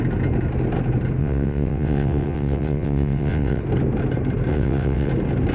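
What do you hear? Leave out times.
Pickup truck driving along a dirt track, heard from its open load bed: a steady engine hum under continuous road and wind noise, with small knocks and rattles throughout.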